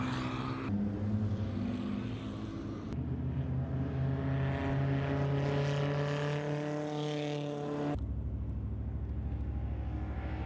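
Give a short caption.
Race car engines in a string of short clips.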